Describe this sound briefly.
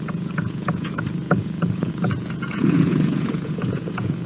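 Squirrel foraging at a feeder: irregular small clicks, scratches and nibbling as it handles seed and claws at the wood, over a steady low hum.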